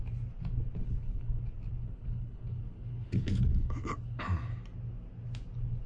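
Small metal clicks of a screwdriver tip working the screw on the corroded, stuck lever of a Shimano Baitrunner 12000D reel. About three seconds in comes a louder clatter and rustle as one screwdriver is put down and another is picked up, over a low steady hum.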